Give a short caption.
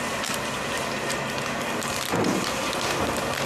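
Clear plastic film crinkling and rustling under gloved hands while dough is pressed and rolled flat beneath it with a rolling pin.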